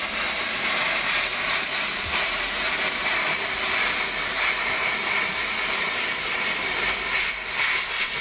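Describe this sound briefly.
Oxy-fuel cutting torch hissing steadily as it cuts through a corrugated steel shipping-container panel.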